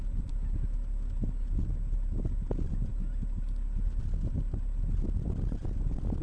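Wind buffeting the microphone: a loud, uneven low rumble with rapid flutter.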